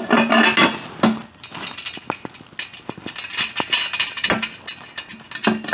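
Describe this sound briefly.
Light metallic clinks and clicks as a steel motorcycle exhaust pipe is handled and fitted to the engine, with small taps and scrapes of hand tools on fasteners.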